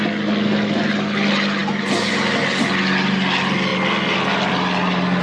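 Twin-engine piston propeller airliner climbing out just after takeoff, its engines giving a loud, steady drone whose pitch sinks slightly over the last few seconds.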